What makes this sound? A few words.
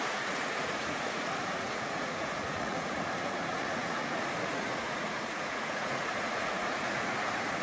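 ocean waves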